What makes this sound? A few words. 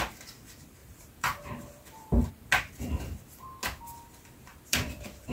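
tarot cards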